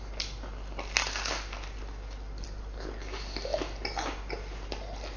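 Someone biting into and chewing a crisp-crusted toasted bagel, a few separate crunches spread through the chewing.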